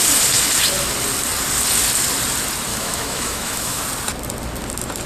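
Korean pancake (buchimgae) batter sizzling in hot oil on a flat round griddle, starting sharply as the batter is ladled on and slowly fading.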